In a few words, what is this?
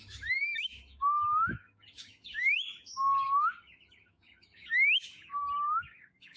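parrot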